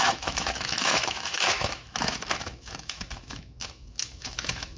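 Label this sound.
card packaging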